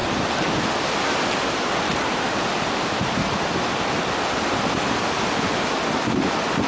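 Steady rush of surf mixed with wind buffeting the microphone, with a few brief low gusts near the end.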